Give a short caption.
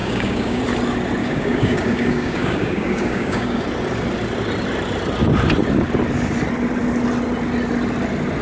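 Steady hum of an idling truck engine.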